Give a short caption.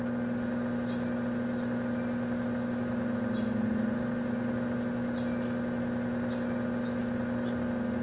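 Microwave oven running with a fluorescent black-light tube glowing inside: a steady electrical hum.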